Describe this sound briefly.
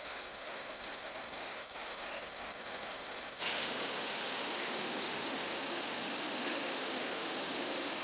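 Crickets chirping in a steady, fast-pulsing high chorus.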